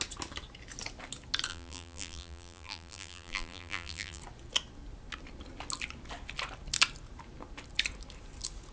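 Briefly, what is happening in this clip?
Close-miked mouth sounds of a person eating a chewy fruit jelly candy: wet chewing and biting with many sharp, irregular clicks and lip smacks.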